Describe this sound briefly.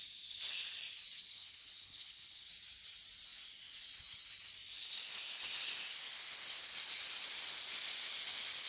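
Compressed air hissing out of an air compressor tank's opened drain valve.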